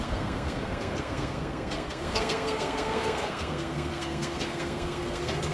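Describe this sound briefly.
Truck running along a rough dirt road, its engine droning while the body rattles and clanks over the bumps.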